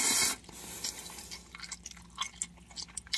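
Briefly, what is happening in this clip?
A person slurping instant ramen noodles.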